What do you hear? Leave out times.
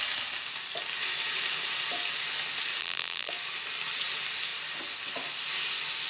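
Chicken pieces sizzling in hot oil in a nonstick wok, with a spatula scraping and clicking against the pan now and then.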